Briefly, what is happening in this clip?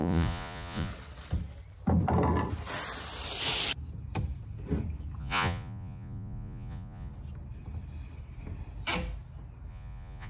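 Hands stripping worn grip tape from a chainsaw's wrap handle: a few sharp knocks and thumps.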